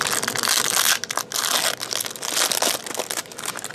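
Clear plastic wrapper of a trading-card pack crinkling and tearing as it is ripped open by hand. The crackling thins out near the end.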